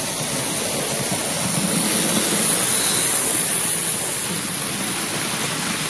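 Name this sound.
model train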